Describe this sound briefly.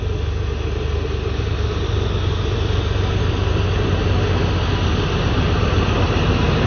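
TU2 narrow-gauge diesel locomotive pulling away with a passenger train, its engine running under load and growing loudest as it passes close by. After it passes, the engine sound eases off and the coaches roll by with their wheels clicking over the rails.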